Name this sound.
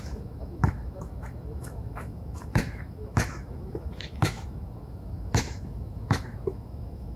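basketball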